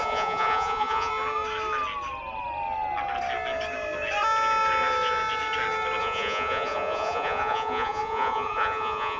Anti-abortion protestors in a sound battle with the Sirens.